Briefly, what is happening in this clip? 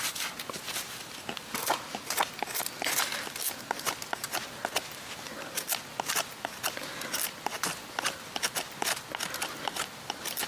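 Morakniv 2000 knife's razor-sharp Scandinavian-ground blade carving a wooden stick.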